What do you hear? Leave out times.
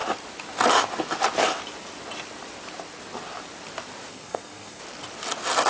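Crinkle-cut knife slicing a raw carrot lengthwise on a wooden cutting board: short bursts of crunchy cuts and blade knocks on the board.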